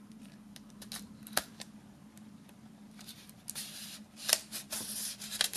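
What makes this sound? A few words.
shrink-wrap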